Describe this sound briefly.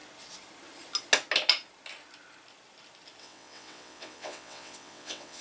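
Metal hand tools clinking against a bicycle's bottom bracket while its bearing cup is adjusted.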